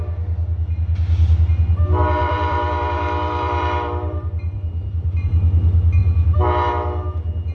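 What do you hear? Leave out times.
A Nathan K5LA five-chime air horn on an EMD SD40-2 diesel locomotive sounds the grade-crossing signal.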